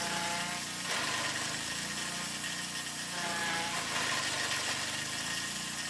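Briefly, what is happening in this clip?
A 7 hp petrol engine running a forage chopper-grinder as corn stalks are fed in. Its pitch sags several times under the load and recovers, because the stalks are fed in too fast, and the engine comes close to stalling.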